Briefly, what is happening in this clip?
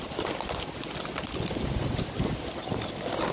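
Outdoor background noise: a low, uneven rumble with a few sharp clicks scattered through it.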